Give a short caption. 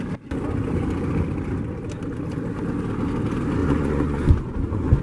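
Small motorboat's engine running at low speed.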